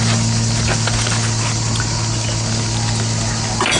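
A steady low hum with a few faint clicks. Near the end come a couple of short crackles as a baguette sandwich held in a paper napkin is handled and bitten into.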